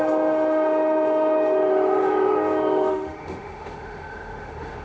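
Diesel locomotive's multi-chime air horn held on one steady chord, cutting off about three seconds in, leaving the low rumble of the locomotives rolling by.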